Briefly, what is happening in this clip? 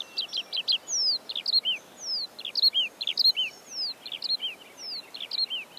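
Many birds chirping and singing together, a dense chorus of quick high chirps with no pause.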